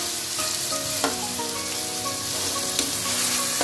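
Beef pieces sizzling in hot oil in a metal pot while being stirred with a steel spoon, which scrapes against the pot and knocks on it sharply a few times.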